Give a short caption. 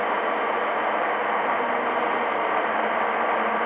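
Honda Hornet 250 motorcycle's four-cylinder engine running steadily on board, under a steady rush of wind and road noise.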